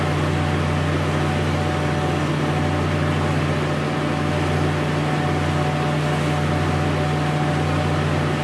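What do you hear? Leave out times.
A river excursion boat's engine running steadily under way, a deep constant drone, with water washing along the hull.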